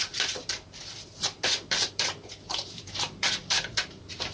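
Egyptian tarot deck being shuffled by hand: a quick run of short papery flicks and slides, a few each second.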